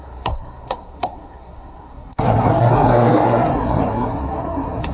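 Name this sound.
car parts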